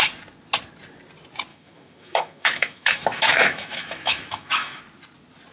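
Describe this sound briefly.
A deck of tarot cards being shuffled by hand: an irregular run of soft card snaps and rustles.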